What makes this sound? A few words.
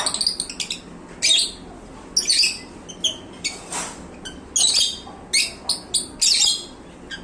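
lovebird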